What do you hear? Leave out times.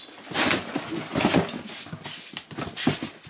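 Cardboard firework boxes being handled and packed into a cardboard carton: irregular knocks, thumps and cardboard scrapes.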